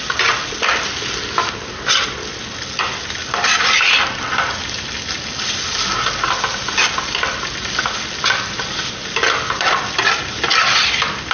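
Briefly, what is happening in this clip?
Noodles in sauce sizzling in a hot nonstick frying pan while a spatula stirs and tosses them, with irregular scrapes and clicks of the spatula against the pan over a steady frying hiss.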